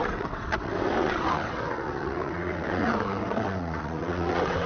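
Skateboard wheels rolling on the smooth concrete of a skatepark bowl, a steady rumble with a low hum and a few sharp clicks along the way.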